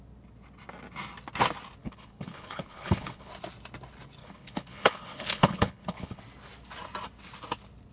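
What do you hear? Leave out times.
A knife cutting through the packing tape on a cardboard box, with scraping, tearing and sharp cardboard clicks and knocks as the box is handled and its flaps pulled open.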